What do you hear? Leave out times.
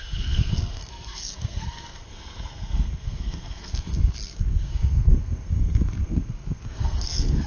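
Fishing from a lakeshore: irregular handling knocks from the rod and a light water splash while a small smallmouth bass is hooked and brought in, over a steady low rumble.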